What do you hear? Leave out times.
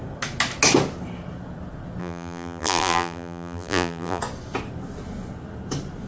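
Irregular clicks, clacks and knocks of tools and metal parts being handled on a Delta 10-inch compound miter saw as it is taken apart.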